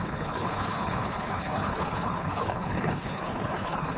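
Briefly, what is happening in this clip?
Onboard sound of an electric RC drift car lapping: the motor and drivetrain running with a steady whine, rising and falling a little with throttle.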